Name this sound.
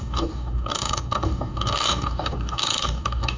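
ratchet wrench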